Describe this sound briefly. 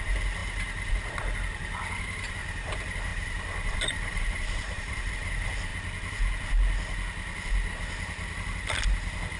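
2016 Honda Africa Twin's parallel-twin engine running low and steady as the bike rolls slowly over rough trail, with a few short knocks and rattles from the bike going over bumps.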